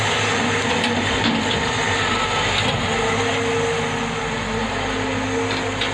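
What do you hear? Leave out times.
Hyundai Robex 110-7 crawler excavator's diesel engine running steadily under hydraulic load as it digs, lifts and swings a bucket of soil and rock over a tipper truck.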